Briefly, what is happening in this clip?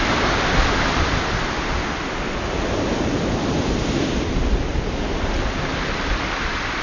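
Sea waves breaking and washing up a pebble beach.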